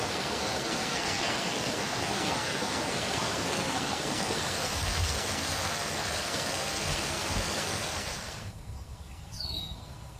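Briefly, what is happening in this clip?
Metal hook scraping and clanking on a baking tray in a wood-fired clay oven.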